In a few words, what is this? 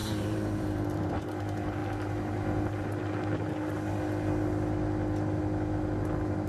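wood chipper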